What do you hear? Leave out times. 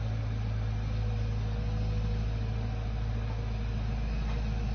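Diesel engine of an ACE mobile crane running steadily close by, its low hum swelling slightly.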